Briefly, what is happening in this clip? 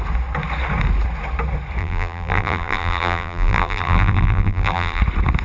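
Water rushing and splashing along an A Class catamaran's hull as it sails upwind, with irregular slaps of spray. Wind buffets the boat-mounted microphone with a heavy rumble.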